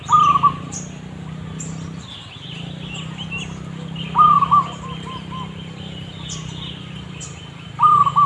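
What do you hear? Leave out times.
Zebra dove (perkutut) calling.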